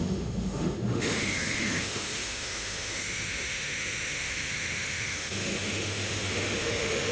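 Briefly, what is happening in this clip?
High-pressure water jet from a self-serve car wash spray wand blasting the car's body and windows.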